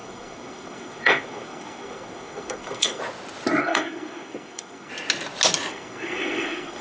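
Small steel parts and hand tools handled at a stopped lathe: a sharp metallic clink about a second in, then several lighter clicks and a couple of short scraping rubs as a turned adapter gripped in leather-padded locking pliers is screwed into a magnetic base.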